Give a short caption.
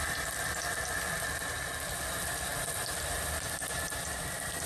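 Breaded cutlets shallow-frying in hot oil on a flat iron tawa.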